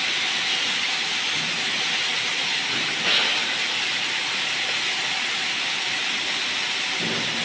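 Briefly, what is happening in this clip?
Sawmill band saw running and cutting lengthwise through a merbau hardwood log, a steady loud hiss of the blade in the wood over a constant tone from the machine. A few brief knocks sound over it.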